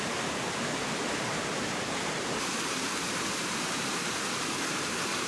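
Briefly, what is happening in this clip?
Steady rushing of a mountain waterfall pouring into a pool.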